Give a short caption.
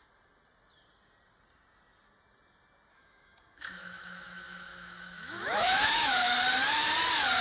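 FPV quadcopter's brushless motors and propellers.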